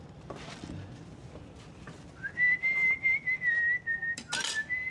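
A man whistles a tune from about two seconds in, rising into notes that stay close together in pitch, over the clink of dishes being washed by hand in basins, with one louder clatter near the end.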